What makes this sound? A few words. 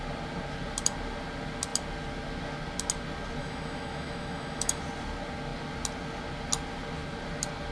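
computer mouse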